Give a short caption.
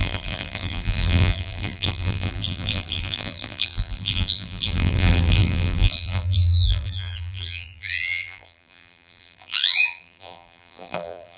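Canaries calling in a cage.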